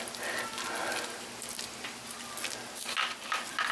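Hands massaging oiled, seasoned raw steaks in a dish: faint wet squishing of oily meat, with a few short sharp smacks and clicks about three seconds in.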